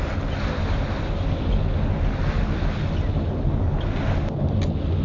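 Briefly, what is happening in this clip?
A sailboat's inboard engine running steadily under wind noise on the microphone.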